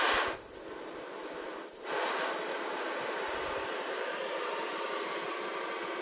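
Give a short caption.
High-pressure air hissing out as the Yong Heng compressor's filter housings are bled down after shutdown.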